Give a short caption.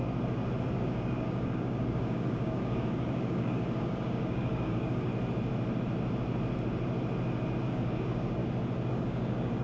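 Freightliner rollback tow truck's diesel engine idling steadily close by, a constant low drone with a faint steady high whine over it.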